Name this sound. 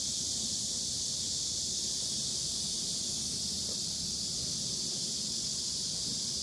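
insects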